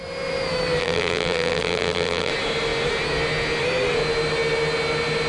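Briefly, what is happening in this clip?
M:TECH Sky Drone Plus toy quadcopter's motors and propellers whining in flight, heard close up from its own onboard camera.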